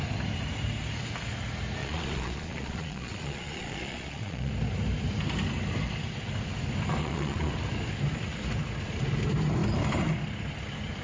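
A car driving along a road: steady low engine and road rumble that rises and falls, swelling louder for about a second near the end.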